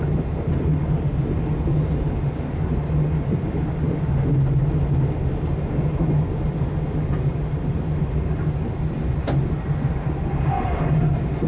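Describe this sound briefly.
Steady rumble of a sleeper express coach running over the rails, heard from inside the cabin.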